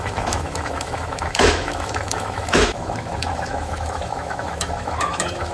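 Pork stew bubbling in a black pot over an open wood fire, with the firewood crackling throughout. Two loud sharp pops about a second apart, the first about one and a half seconds in.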